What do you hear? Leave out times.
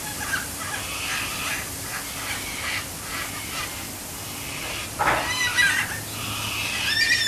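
Yellow-tailed black-cockatoo calling: scattered short calls.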